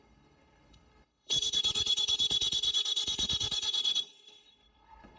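Disc-type electric vehicle horn blaring in rapid pulses, about ten honks a second, for under three seconds, then cut off. A two-transistor pulsing circuit makes a single press give a machine-gun stream of honks. It is very loud. A few handling clicks follow.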